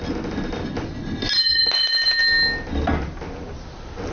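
A cast-iron brake disc, a BMW E46 rear rotor, rings like a bell after a metal knock about one and a half seconds in, as it is worked loose from the hub. The ring holds several clear high tones and is cut off after just over a second. A dull knock and handling noises follow.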